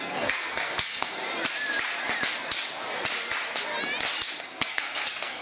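Ceremonial perahera whips cracking: many sharp cracks at uneven intervals from several whip-crackers at once, over the chatter of a large crowd.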